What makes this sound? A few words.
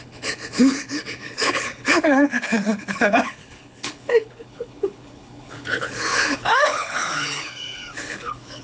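laughter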